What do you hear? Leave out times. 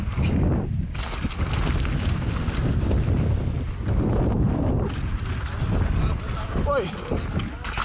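Mountain bike ridden fast down a dry dirt track, heard from a helmet-mounted action camera: wind rushing over the microphone and tyres rumbling on loose dirt, with frequent irregular knocks and rattles of the bike over bumps.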